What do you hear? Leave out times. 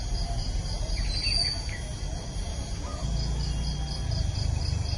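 Insects trilling.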